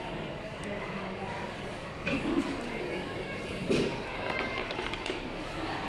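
Indistinct background voices, with a few light clicks or taps about four to five seconds in.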